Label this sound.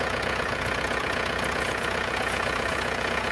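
engine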